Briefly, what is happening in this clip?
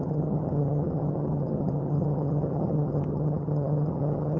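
Electric skateboard wheels rolling steadily over asphalt, a loud, close rumble.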